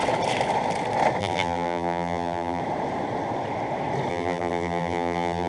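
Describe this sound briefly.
Steady rush of water: pumped water pouring from a hose through the sluice box of a homemade 12-volt electric mini highbanker, against a flowing river.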